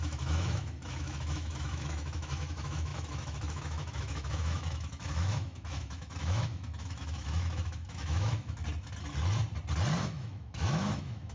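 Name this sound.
car engine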